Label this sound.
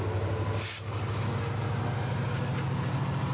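diesel locomotive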